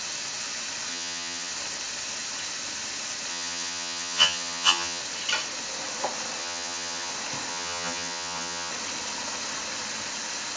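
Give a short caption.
Pork-wrapped potato sticks frying in a covered frying pan: a steady, quieter hiss under the glass lid with a few light clicks.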